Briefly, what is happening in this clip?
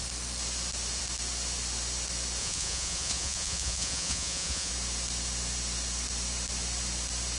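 Steady tape hiss and low electrical hum with scattered sharp clicks and pops at irregular intervals: the noise floor of an old videotape transfer, with no game sound audible.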